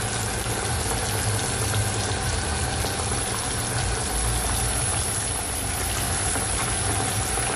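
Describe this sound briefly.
Chicken thighs simmering in a honey jerk sauce in a frying pan, giving a steady, even bubbling and sizzle.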